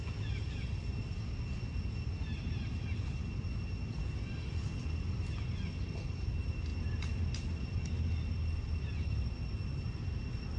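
Outdoor ambience: a steady low rumble under a continuous high insect drone, with scattered faint short chirps and a couple of sharp clicks a little past the middle.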